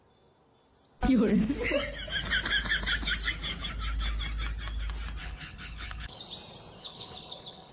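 Birds chirping in quick, repeated calls, starting suddenly after a second and a half of near silence, with a low hum under them until well past the middle.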